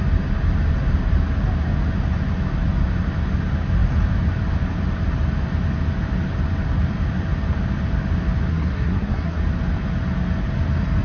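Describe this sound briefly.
Steady low rumble of cabin noise inside a Boeing 787-8 airliner.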